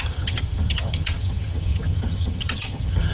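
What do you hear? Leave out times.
Typing on a computer keyboard: irregular keystrokes clicking one after another, over a steady low hum.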